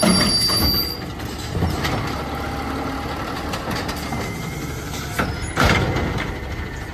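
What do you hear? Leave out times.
Natural-gas automated side-loader garbage truck running while its hydraulic arm grabs a wheelie cart, lifts it and tips it over the hopper. Three loud clanks from the cart and arm.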